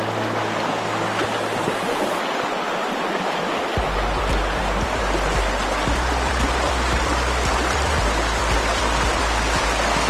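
Shallow, rocky stream rushing and burbling over stones, a steady watery hiss. A low rumble joins about three and a half seconds in.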